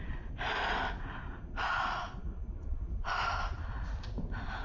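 A person breathing heavily in gasps: three deep, loud breaths about a second or so apart, then quicker, shallower ones.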